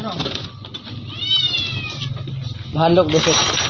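Young dog whining once: a high cry that arches and then falls in pitch, about one and a half seconds in.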